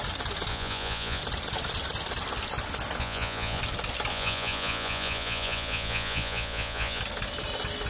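Engine driving a sugarcane crusher, running steadily with a regular knocking beat of several pulses a second.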